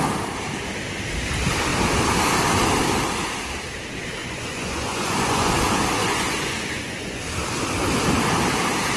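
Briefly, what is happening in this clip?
Small waves breaking and washing up a sandy beach.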